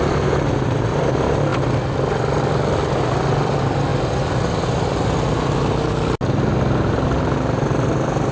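Several small step-through motorcycles running together as they ride past slowly in a line, a steady droning engine sound. It breaks off for an instant a little past six seconds in.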